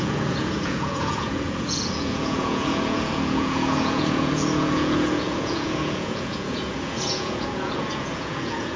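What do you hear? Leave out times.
Roadside ambience.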